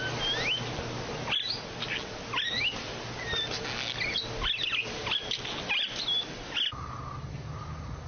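Rapid, high-pitched animal squeaks or chirps, many short calls that slide up and down in pitch. They stop abruptly about six and a half seconds in, giving way to a steady low hum.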